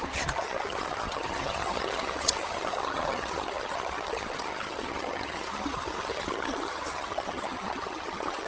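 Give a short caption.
Shallow river water flowing over riffles: a steady, even rush.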